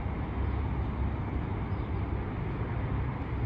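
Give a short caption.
Steady outdoor ambience: a low, unsteady rumble with a soft hiss above it, with no single event standing out.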